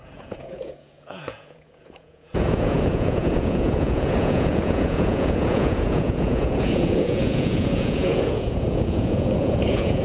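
Longboard wheels rolling fast on asphalt and wind rushing over the microphone during a downhill run, a steady loud rush that starts abruptly about two seconds in after a quieter stretch.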